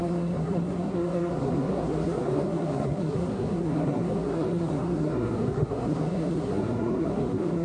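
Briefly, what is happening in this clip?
Twin Yamaha 250 outboard motors on a Kingfisher 3025 GFX running at a steady cruising speed, a constant-pitch engine drone that holds level throughout.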